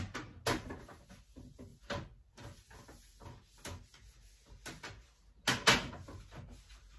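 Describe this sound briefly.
A run of knocks, clicks and short scuffs from objects being handled, moved and set down during bathroom cleaning.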